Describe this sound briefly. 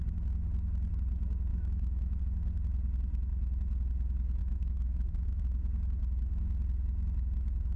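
Polaris 900 side-by-side engine running steadily while driving a rough dirt trail, a continuous low drone.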